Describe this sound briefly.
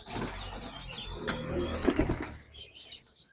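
Pigeon's wings flapping and rustling as it is caught and handled, with a few sharp knocks.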